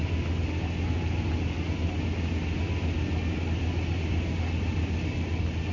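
Combine harvester's engine running steadily while cutting wheat: an even, unbroken low drone with the machine's rushing noise above it.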